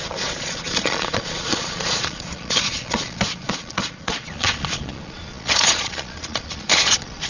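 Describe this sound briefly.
Cardboard box being cut and opened.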